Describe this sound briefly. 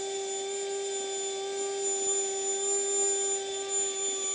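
Bergmann 2-in-1 12-volt car vacuum cleaner running steadily while sucking sand and crushed leaves off a carpet car mat. Its motor gives a constant hum with a thin high whine above it.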